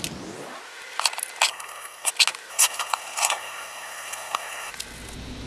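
Small metal air-compressor pump valves and parts being handled and set down on a workbench: a quick run of sharp clicks and knocks between about one and a half and three and a half seconds in, the loudest two near the end of the run.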